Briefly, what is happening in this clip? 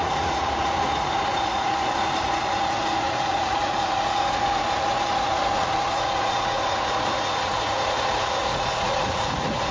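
Diesel engine of a Moka Railway Mooka 14 series railcar idling, with a steady whine over the engine's hum.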